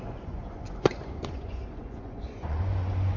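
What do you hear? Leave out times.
Sharp pops of a tennis ball being struck or bouncing on a hard court.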